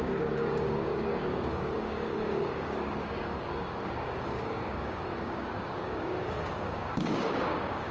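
A pitched baseball striking with one sharp, loud pop near the end, ringing briefly in the enclosed room. A steady background noise runs under it.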